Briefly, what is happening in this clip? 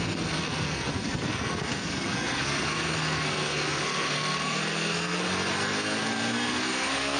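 Motorcycle engine heard from the rider's seat over heavy wind rush.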